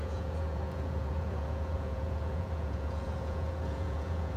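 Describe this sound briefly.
Bobcat excavator's diesel engine running at a steady speed, heard from inside the cab as a loud, even, deep drone.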